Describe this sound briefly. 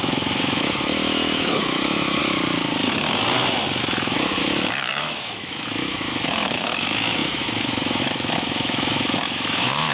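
Enduro dirt bike engines running along a rough trail, the nearest bike loud and close with its revs rising and falling.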